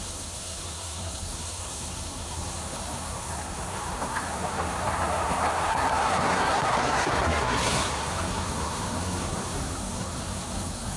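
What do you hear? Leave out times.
A road vehicle passing close by.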